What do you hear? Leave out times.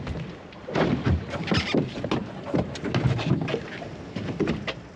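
Irregular knocks and clunks on a fishing boat's bow deck as an angler works a rod.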